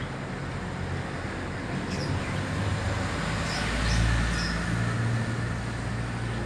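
Outdoor ambience under a stormy sky: a steady hiss with a low rumble that swells about three and a half seconds in and eases off, and a few short bird chirps.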